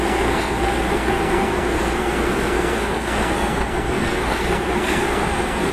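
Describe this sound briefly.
Osaka Metro 23 series subway train running through the tunnel, heard from inside the car.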